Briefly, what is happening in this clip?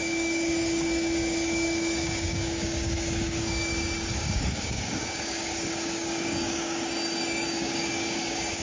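A small motor running steadily, a constant hum under an airy rushing noise. Low rumbles of wind on the microphone come and go several times.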